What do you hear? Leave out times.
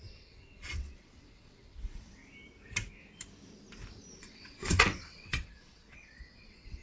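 Hand tools clicking and knocking on the metal housing of a small vintage Miller air compressor as it is taken apart.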